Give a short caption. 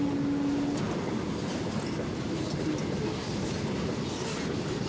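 A long goods train of covered box wagons rolling past at close range: a steady loud rumble with wheels clattering over the rail joints.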